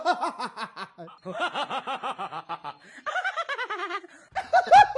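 A man laughing loudly in rapid ha-ha pulses. The laugh slides down in pitch about three and a half seconds in and peaks in its loudest burst near the end.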